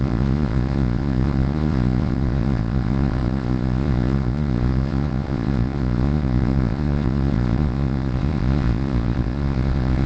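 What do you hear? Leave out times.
Cabin noise of a Boeing 777 taxiing.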